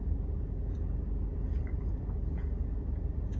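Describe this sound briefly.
Steady low hum inside a 2019 Mercedes-Benz E-Class cabin, with a few faint ticks scattered through.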